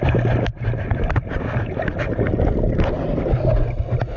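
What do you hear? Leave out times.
Muffled underwater noise heard by a GoPro 7 in its waterproof housing: a steady low rushing rumble with scattered sharp clicks and knocks.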